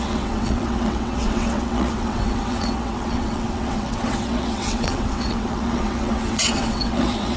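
A cat being brushed with a pet brush: faint strokes and small clicks over a steady low hum, with one sharp click about six and a half seconds in.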